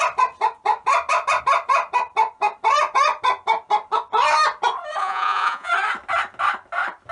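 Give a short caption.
A hen cackling.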